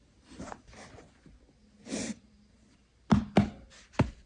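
Soft rustling of flat fabric shoelaces being pulled and handled on a sneaker, then three sharp knocks close together near the end, much louder than the rustling.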